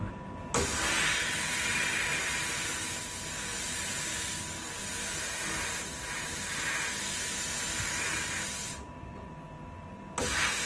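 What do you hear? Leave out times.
Pressurised spray nozzle hissing in two long bursts, switched on and off sharply, with a short break between them.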